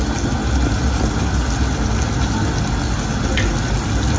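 Pot of noodles at a rolling boil on a gas stove, giving a steady bubbling hiss, with a pan of chicken cooking beside it. A faint light click about three and a half seconds in.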